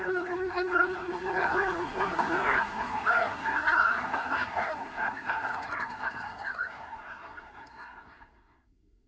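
A large flock of geese honking and calling, many short calls overlapping in a dense chorus that fades out near the end.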